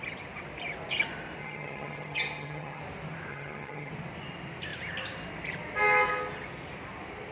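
Budgerigars chirping: a few short, sharp chirps, then a louder call of about half a second near the end.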